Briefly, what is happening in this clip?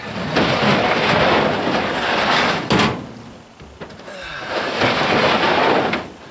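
Concrete blocks being shifted across a pickup truck's bed.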